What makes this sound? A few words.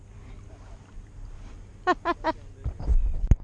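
fish splashing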